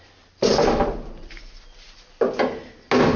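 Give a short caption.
Metal-on-metal clanks from a flat chisel worked against a spot-welded steel bracket to break the drilled-out welds free: two separate strikes, the first ringing briefly.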